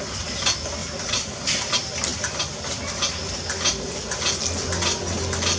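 Potter's wheel spinning with a steady low hum, under irregular wet clicks and squelches from slip-covered hands working a tall cone of wet clay. The hum grows a little louder about four and a half seconds in.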